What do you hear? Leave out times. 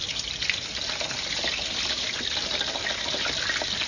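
Slabs of pork belly slow-frying in oil on low heat for the first frying stage, sizzling with fine crackles.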